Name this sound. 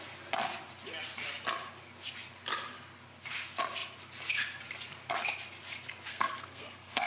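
pickleball paddle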